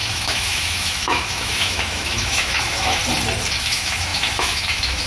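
Halved boiled eggs sizzling in hot oil in a frying pan, with a few sharp clicks of a steel spoon against the pan as the eggs are lifted out.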